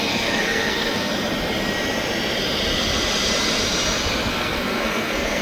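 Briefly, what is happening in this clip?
Bell 407 helicopter's turboshaft engine running on the ground, a thin whine rising slowly in pitch over a steady rushing noise as the engine and rotor spool up during start.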